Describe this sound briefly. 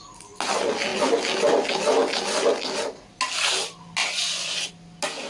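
Metal spatula scraping around an aluminium wok as it stirs a thick chocolate batter of melted margarine, milk, Milo and cocoa for kek batik. It goes in repeated short, uneven strokes.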